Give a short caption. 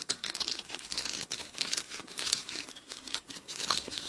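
Soft freezer frost being crunched and chewed in the mouth.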